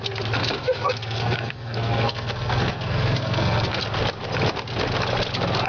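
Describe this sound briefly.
Golf cart driving fast over bumpy forest ground: a steady motor hum under constant clattering and knocking of the body as the cart, which has no suspension, jolts over the rough track.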